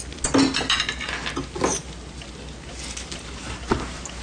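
Cutlery clinking against plates during a meal: a quick cluster of clinks about half a second in, then a few scattered ones.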